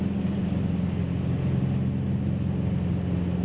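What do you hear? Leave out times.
Cessna 421's twin turbocharged piston engines and propellers droning steadily in flight, heard inside the cabin: an even, low hum with a few steady tones.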